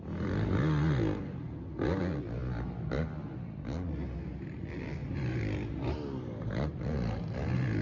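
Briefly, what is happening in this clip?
Several supercross dirt bikes riding the track together, a steady, loud blend of engines rising and falling in pitch as the riders throttle on and off.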